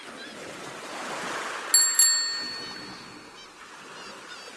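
Bicycle bell rung twice in quick succession, ringing on briefly, over a steady wash of ocean waves, with bird calls at the start and again about three and a half seconds in.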